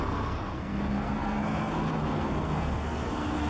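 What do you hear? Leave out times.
Street traffic.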